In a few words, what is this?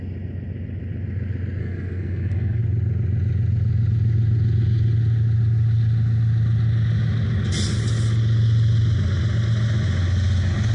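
diesel locomotive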